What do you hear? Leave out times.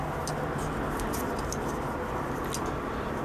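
Steady low mechanical hum in the background, with a few light clicks of the curling iron's plastic handle cover being handled.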